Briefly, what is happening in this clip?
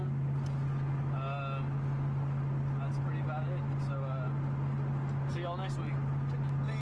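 A car's engine drones steadily, heard from inside the cabin, with indistinct talking over it.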